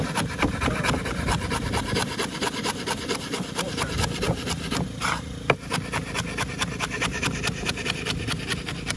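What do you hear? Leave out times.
Cleaver chopping vegetables on a wooden cutting board: a quick, continuous run of knocks of the blade striking the wood.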